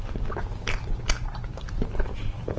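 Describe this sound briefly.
Close-miked mouth sounds of someone eating soft cream cake from a spoon.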